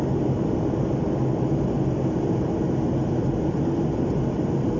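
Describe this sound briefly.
Steady roar inside an airliner cabin: jet engine and airflow noise, low and even, with a faint steady hum.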